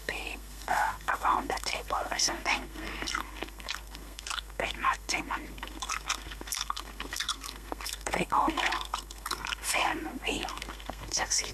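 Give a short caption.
Close-miked gum chewing.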